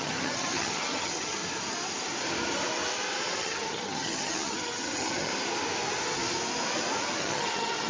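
Several nitro RC buggies racing at once, their small glow-fuel engines running together in overlapping high-pitched whines that rise and fall as the cars accelerate and lift off.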